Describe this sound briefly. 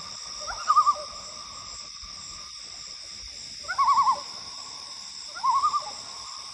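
Common loons giving tremolo calls across the water.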